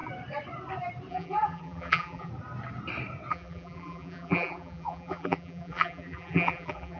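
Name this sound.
voices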